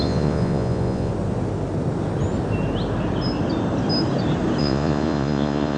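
Steady outdoor background noise with small birds chirping now and then, short high chirps scattered through it.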